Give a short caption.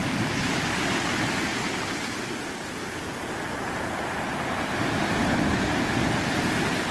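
Sea surf breaking on a pebble beach and around rocks, a continuous rushing wash.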